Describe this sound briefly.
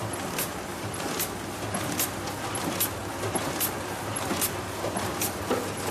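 Plastic curved chicken-bag making machine running.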